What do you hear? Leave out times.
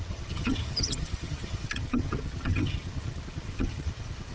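Irregular soft taps and clicks of small birds pecking seed and hopping on the snowy wooden stand beside a seed feeder.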